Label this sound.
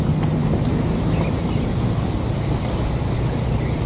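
monkey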